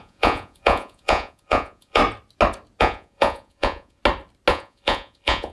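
A bowl adze chopping into green black walnut in a steady rhythm of short, sharp strokes, a little over two a second. These are light cleanup cuts inside a bowl blank.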